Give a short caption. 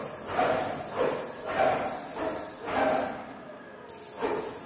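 Airless paint sprayer spraying through a 310 fine-finish tip.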